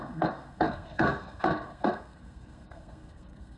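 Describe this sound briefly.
A baby banging a plastic cup on a high chair's plastic tray.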